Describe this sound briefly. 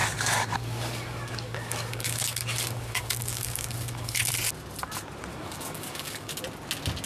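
Dry onion skin crackling and tearing as a red onion is peeled and trimmed with a small knife, in irregular scratchy scrapes with small clicks.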